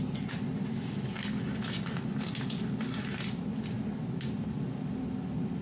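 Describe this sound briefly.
Sticker paper crackling and ticking in a series of short, irregular snaps as a planner sticker is peeled back up off the page and pressed down again, over a steady low hum.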